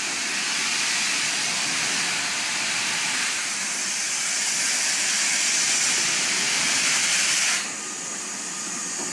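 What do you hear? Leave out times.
LNER K4 steam locomotive 61994 blowing off steam with a hiss.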